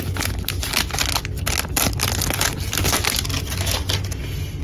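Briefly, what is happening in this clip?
Foil Pokémon TCG Celebrations booster pack wrapper being torn open and crinkled.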